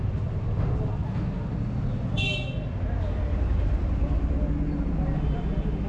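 Busy street traffic with a steady low rumble of vehicles and a single short, high vehicle horn toot about two seconds in.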